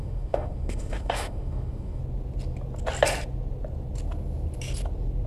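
Pliers working insulated copper wire: a handful of short crunching clicks and scrapes as the blue neutral conductors are gripped and twisted together, the loudest a little past the middle.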